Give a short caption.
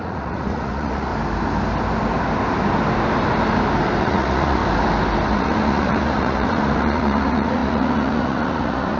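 An intercity coach's engine running as the coach drives slowly past at close range, over a steady wash of street traffic.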